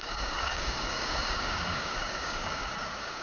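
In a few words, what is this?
rapids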